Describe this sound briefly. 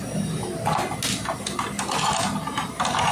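Irregular small clicks and taps of a screwdriver on a switch's terminal screw and a wire being handled against the plastic switch board.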